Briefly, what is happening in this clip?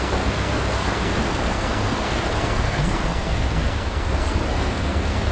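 Rough canal current churning in standing waves, with wind buffeting the microphone.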